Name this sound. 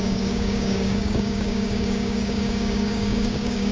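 drone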